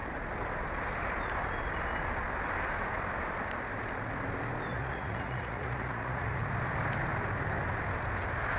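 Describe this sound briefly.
Steady outdoor hiss from an open-air microphone.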